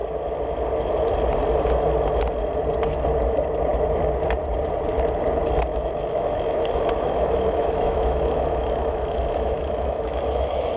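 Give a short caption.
Steady wind and road rumble on a camera carried on a road bike riding at speed, with a few short clicks and rattles from bumps in the road.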